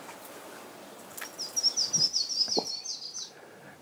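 A small bird singing faintly in the background: a quick run of about nine short, high, falling notes, roughly four a second, lasting about two seconds.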